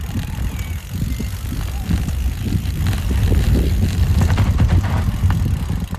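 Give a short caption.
Mountain bike riding a rough trail: tyres rumbling over the ground and the bike rattling and clicking.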